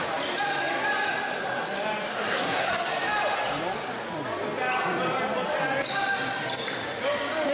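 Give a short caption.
Basketball game sounds in an echoing gym: the ball bouncing on the hardwood floor, short squeaks of shoes, and players and spectators calling out throughout.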